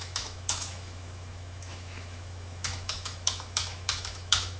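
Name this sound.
keyboard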